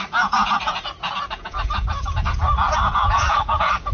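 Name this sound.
goose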